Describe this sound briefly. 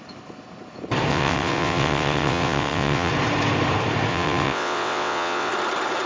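Tractor engine and potato harvester machinery running, steady and mechanical.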